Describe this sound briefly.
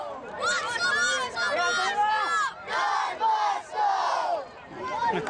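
A team of young footballers shouting together in a chorus of high voices, short shouts one after another: a team cheer on winning the trophy.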